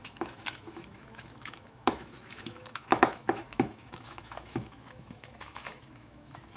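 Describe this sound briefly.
Hands kneading homemade glue slime in a thin plastic bowl and handling the bowl: irregular sticky squishes, clicks and crackles.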